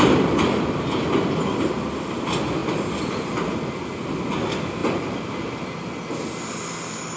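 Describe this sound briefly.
R68-series New York City subway train pulling in and braking to a stop: steel wheels clicking over rail joints and squealing, getting quieter as it slows.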